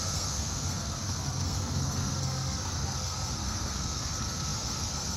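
Chorus of Brood X periodical cicadas calling together as one steady, high-pitched hiss, over the low rumble of highway traffic.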